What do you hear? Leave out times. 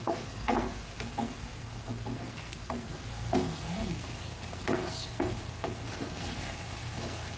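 Wooden spoon stirring and cutting chicken in a thick cream sauce in a nonstick frying pan, with irregular knocks and scrapes of the spoon against the pan.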